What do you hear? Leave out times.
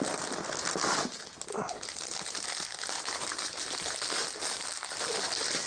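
Rabbit gnawing and crunching a dry treat held in a hand, close up.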